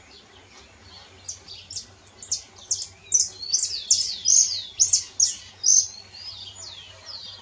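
Saffron finch (Brazilian canário-da-terra) singing: a run of sharp, high notes that each sweep downward, about three a second, loudest in the middle and thinning out near the end, after about a second and a half of fainter chirping.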